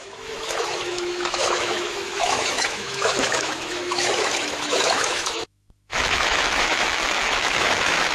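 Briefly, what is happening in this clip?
Floodwater.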